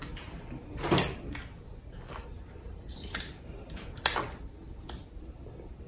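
Crab leg shells being snapped and pulled apart by hand: a few sharp, scattered cracks and clicks, the loudest about a second in.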